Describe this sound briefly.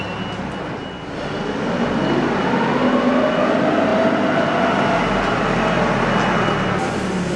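Caterpillar propane forklift's engine running, its pitch rising and falling several times as it drives about with a pallet load.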